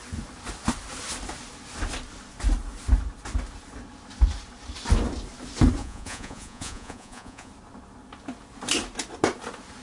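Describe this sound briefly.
Kitchen handling sounds: irregular clicks, taps and knocks of dishes, utensils and food being set out on plates, over a steady low hum.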